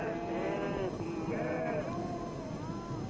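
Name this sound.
livestock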